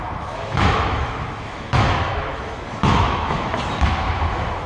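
Basketball dribbled on a gym floor: five bounces about a second apart, each echoing in the hall.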